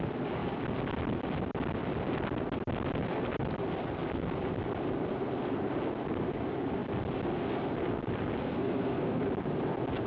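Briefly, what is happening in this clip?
Royal Navy Sea King search-and-rescue helicopter hovering low overhead during a winch lift: loud, steady rotor and turbine noise, with the rotor downwash buffeting the microphone.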